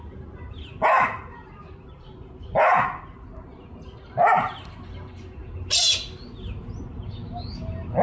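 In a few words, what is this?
dog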